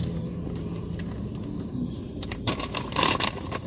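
A popcorn snack bag crinkling as it is handled and a hand reaches into it, in a cluster of crackles about three seconds in after a quieter start.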